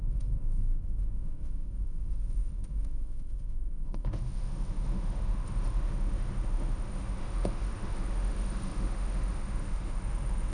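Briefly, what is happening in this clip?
A BMW car's engine and road noise heard from inside the cabin, a steady low rumble while it drives slowly.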